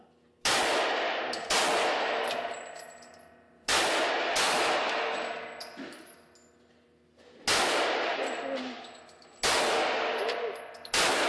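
Glock 26 9mm subcompact pistol fired about seven times at an uneven pace, one to three seconds apart. Each sharp shot rings with a long echo off the walls of an indoor range.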